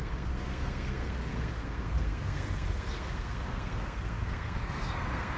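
Steady low rumble of a vehicle running, with a few faint, short, high chirps over it.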